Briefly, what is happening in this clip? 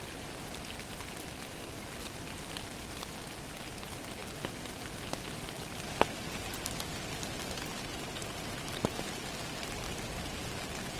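Steady rain pattering on a window, with a wood fire crackling and popping now and then.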